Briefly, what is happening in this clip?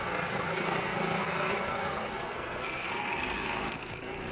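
Honda Z50 minibike's small single-cylinder four-stroke engine running, its pitch rising and falling as it is revved and ridden.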